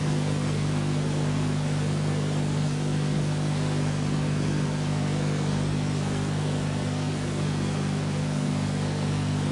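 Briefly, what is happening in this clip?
Steady hiss with an unchanging low electrical hum and no other sound: the background noise of an old analog transfer of silent archival film.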